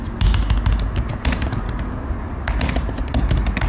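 Typing on a computer keyboard: irregular key clicks as a short sentence is typed, with a pause of about a second around the middle.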